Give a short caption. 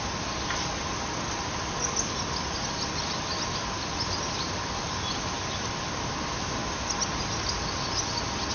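Outdoor ambience: a steady hiss with scattered faint, short high chirps.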